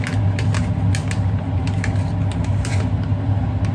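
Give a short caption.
A steady low hum.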